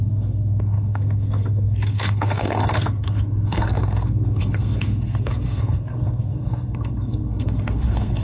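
A scrub brush dropped into a plastic shopping basket, rattling against the basket and crinkling the packaged items, in a short burst about two seconds in with a smaller clatter a second later. A steady low hum runs underneath.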